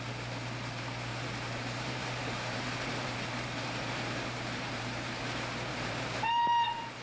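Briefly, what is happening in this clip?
Steam donkey engine giving off a steady hiss of escaping steam.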